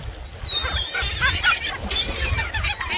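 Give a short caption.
A large flock of gulls calling over one another.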